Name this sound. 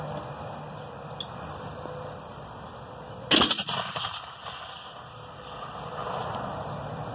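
propane cannon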